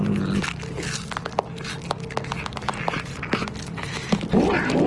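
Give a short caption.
Cat chewing a treat held in its paws.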